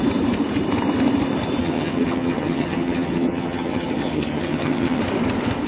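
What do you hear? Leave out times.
Miniature 7¼-inch-gauge steam locomotive running along the line, heard from the driving position: a steady rumble and fast clatter of the wheels on the rails.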